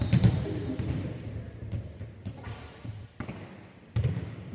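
A volleyball being struck during play in a gymnasium: a few sharp slaps and thuds that echo in the hall, one at the start, then two more about three and a half and four seconds in.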